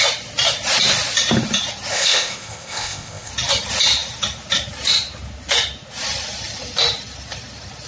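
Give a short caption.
Metal spatula scraping and clanking against a wok, stir-frying sizzling pork.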